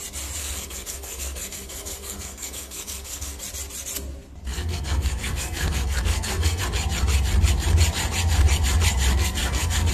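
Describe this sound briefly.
Wet abrasive paper rubbed back and forth over a rusty steel knife blade.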